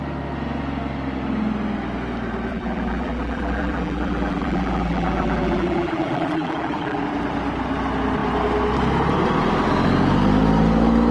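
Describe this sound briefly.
Diesel engine of a 1986 Peterbilt 310 front-load garbage truck driving past.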